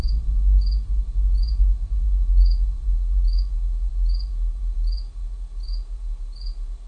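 A cricket chirping steadily, about three high chirps every two seconds, over a low rumble that fades through the second half.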